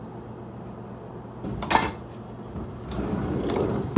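Kitchen clatter: a sharp knock about halfway through as the hot-sauce bottle is set down, then a rustling noise that builds near the end.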